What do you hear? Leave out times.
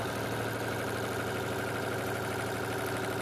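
Juki computerised sewing machine starts up and runs at a steady speed, its motor humming under a fast, even stitching rhythm as it sews a decorative stitch pattern.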